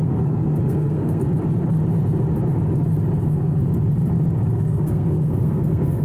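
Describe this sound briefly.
Steady, loud cabin noise of a jet airliner in flight, heard from a window seat: a constant low roar of engines and airflow that does not change. A few faint light ticks sound in the cabin.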